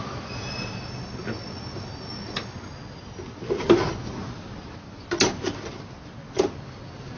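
A few light knocks and taps of wood and a small hand tool being handled and set against the box, the loudest about four and five and a half seconds in. A faint high thin chirp sounds about half a second in.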